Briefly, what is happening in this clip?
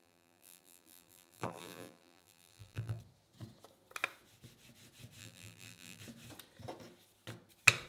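Dough being worked on a wooden tabletop.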